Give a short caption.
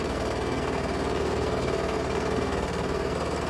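Land Rover Series 2 engine idling steadily at tick over, a loud, even mechanical run.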